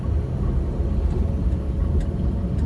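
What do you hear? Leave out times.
A car driving on an unpaved dirt road, heard from inside the cabin: a steady low rumble of engine and tyres on the rough surface, with a few faint ticks.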